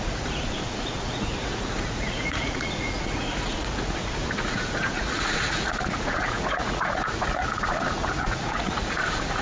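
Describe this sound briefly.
Brown bear feeding with its head down in dry grass and debris.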